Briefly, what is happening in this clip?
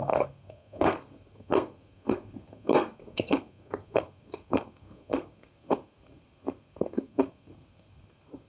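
A dry chunk of light Turkestan edible clay bitten and chewed close to the microphone.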